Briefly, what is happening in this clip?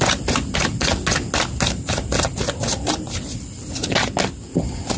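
A deck of cards being shuffled by hand: a run of card flicks and snaps.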